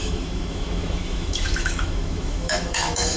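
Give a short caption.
Warm milk being ladled and poured into clay bowls: drips and splashes of milk.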